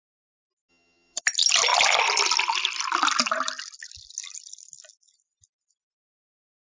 Sound effects > Objects / House appliances
pouring-water-into-glass
Liquid splashing into a glass. Recorded with Zoom H6 and SGH-6 Shotgun mic capsule.
glass, kitchen, pour, water